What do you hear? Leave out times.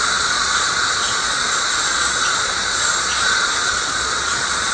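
Piezoelectric ultrasonic dental scaler (Woodpecker) running against heavily tartar-coated teeth: a steady high-pitched hiss and whine from the vibrating tip and its water spray, with small crackles as the tip works along the calculus.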